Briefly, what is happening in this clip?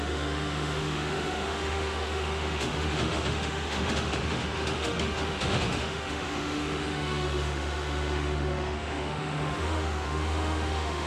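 Bobcat S185 skid steer loader's diesel engine running steadily under load as it drives in.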